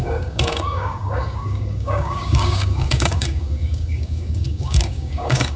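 Small metal alligator clips clicking and snapping as they are unclipped from a mesh stencil wrapped on a crankbait: a handful of sharp clicks, the loudest two close together near the end, over a steady low hum.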